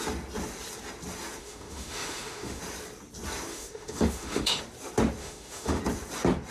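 Gloved hands kneading sticky bubble dough in a stainless steel bowl: soft squishing and rubbing, then from about halfway a series of short, sharp knocks as the hands and bowl bump against the metal.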